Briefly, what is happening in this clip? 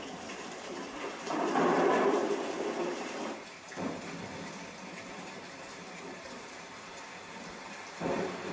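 Rain and thunder from a Dolby Atmos demo soundtrack, played through a soundbar and picked up by a camera microphone in the room.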